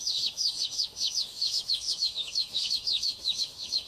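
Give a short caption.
A flock of Dong Tao chicks peeping without pause.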